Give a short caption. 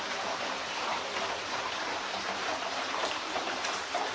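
Steady rain falling on a corrugated metal roof, many small drop ticks over a constant hiss.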